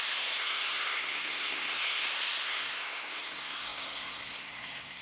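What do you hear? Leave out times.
Angle grinder with an abrasive cut-off disc cutting steel flat bar: a loud, steady, high-pitched whine of disc on metal. The sound shifts a few times and dips briefly late on before running on.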